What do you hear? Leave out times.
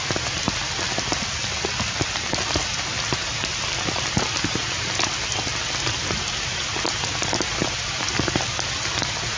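Steady rain.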